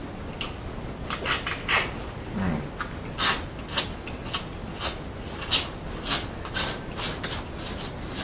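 Close-miked mouth sounds of eating seafood dipped in sauce: irregular wet smacks and chewing clicks, coming thicker and louder in the second half.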